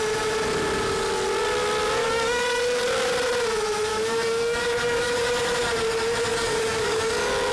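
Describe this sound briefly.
FPV quadcopter's motors and propellers whining close to the microphone. One steady pitch dips and recovers a couple of times as the throttle changes, over a rush of air noise.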